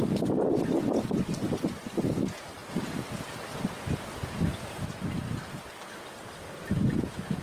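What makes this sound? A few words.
fire engine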